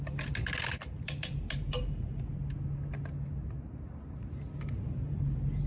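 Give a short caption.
Ratcheting torque wrench tightening a Stemco Zip Torque spindle nut on a trailer axle hub: a run of sharp metallic clicks.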